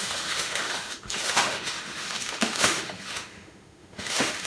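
Clear plastic packaging crinkling and crackling as it is handled and pulled off a boxed action figure. There are many sharp crackles, then a pause of about a second and one more short crinkle near the end.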